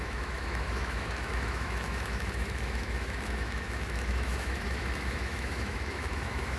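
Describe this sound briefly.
Diesel locomotive engine running steadily.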